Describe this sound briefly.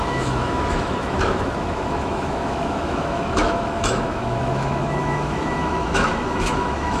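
Sydney light rail tram (Variotram) running along its track.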